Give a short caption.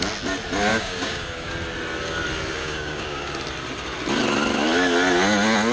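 Dirt bike engine revving up and backing off again and again, its pitch climbing and falling as the rider accelerates and shifts along a trail, over a constant rumble of wind and chassis noise on the bike-mounted camera.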